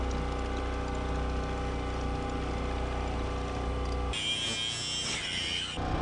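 A steady mechanical hum with an even pitch. About four seconds in, an angle grinder bites into rusted steel at the truck's rear-axle mount, a loud hissing grind lasting about a second and a half. Then the hum comes back with a few clicks.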